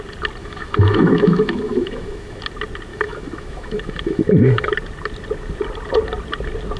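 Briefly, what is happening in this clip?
Muffled underwater water sound picked up through a camera's waterproof housing.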